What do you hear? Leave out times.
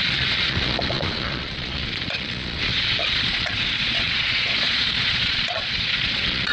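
Potato cubes hitting hot oil with turmeric in a metal pan over a wood fire and frying with a loud steady sizzle as they are stirred.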